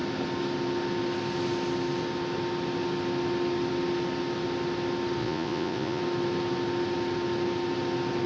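Steady hum made of several constant tones over an even hiss, with no knocks or tool sounds.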